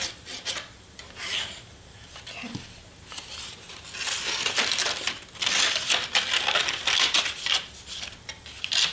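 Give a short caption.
White cardstock rustling and rubbing under the hands as pieces of a paper box letter are pressed and fitted together, in irregular scuffs with a few light taps.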